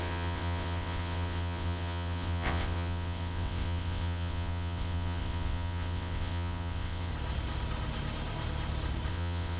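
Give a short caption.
Case 1845 skid steer's diesel engine running steadily under load while its loader lifts a car body on a chain, with a few sharp metallic clanks.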